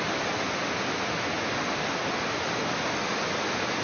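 Steady rushing of falling water, an even noise that holds without change.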